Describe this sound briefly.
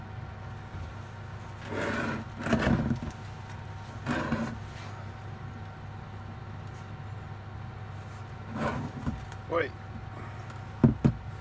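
A heavy stone ammonite fossil scraping and knocking against a wooden workbench as it is tilted and turned over, in several short bouts.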